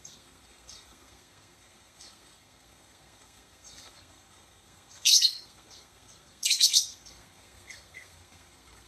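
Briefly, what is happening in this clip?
Caged lovebirds calling.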